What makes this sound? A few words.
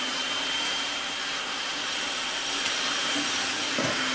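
vacuum cleaner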